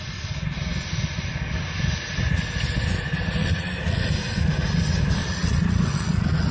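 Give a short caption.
Quarter-scale live steam locomotive, a copy of Denver & Rio Grande 2-8-0 #268, running past on 9-inch gauge track with steam hissing. The rumble of the riding cars' wheels on the rails grows louder as the train goes by.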